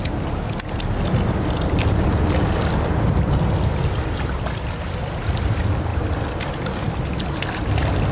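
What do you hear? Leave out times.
A boat running on rough water.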